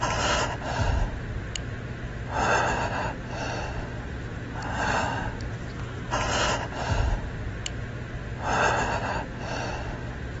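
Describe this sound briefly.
A person breathing heavily and slowly.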